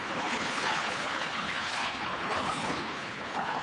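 Steady background noise of an ice hockey rink during play, an even wash of sound with a few faint knocks.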